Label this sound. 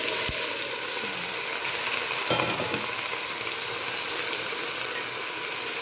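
frying food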